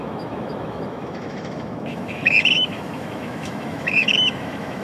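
A western grebe calling twice, two short high calls about a second and a half apart, over a steady background hum.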